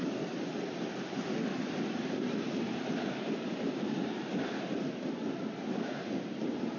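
Football stadium crowd noise: a steady din of many voices from the stands, with no single shout or whistle standing out.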